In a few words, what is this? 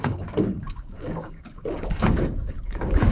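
water on hull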